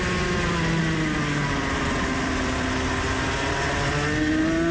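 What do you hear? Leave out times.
A racing kart's high-revving two-stroke engine under hard use through a lap, its whine climbing along the straights and falling as it slows for corners.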